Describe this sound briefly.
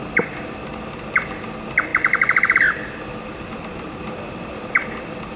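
Indian nightjar singing.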